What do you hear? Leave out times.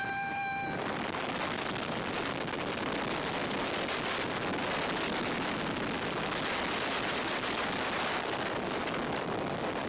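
Loud, steady rush of wind over the microphone on a roller coaster train speeding down the first drop of the Titan hypercoaster and through its course. A brief high-pitched cry sounds just as the drop begins.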